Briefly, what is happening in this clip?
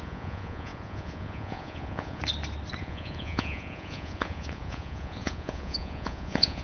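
Tennis ball being struck by rackets and bouncing on a hard court during a rally.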